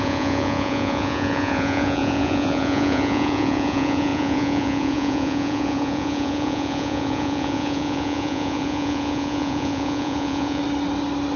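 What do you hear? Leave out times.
Sugarcane harvester and the tractor running alongside it, engines running steadily under load while the harvester cuts standing cane.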